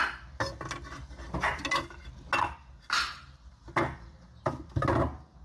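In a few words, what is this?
firewood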